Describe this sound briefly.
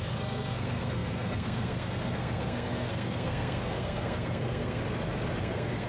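Diesel freight locomotives running with a steady low engine rumble as a freight train crosses a steel bridge.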